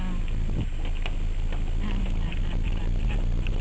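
Loud, steady low rumble of a vehicle moving along a gravel mountain road.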